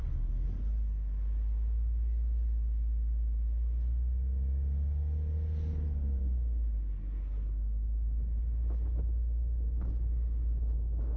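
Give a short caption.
A vehicle driving along a paved road: a steady low rumble of engine and road noise.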